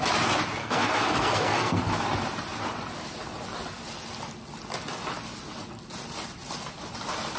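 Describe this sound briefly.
Cardboard box and plastic packaging rustling and crinkling as parts are handled.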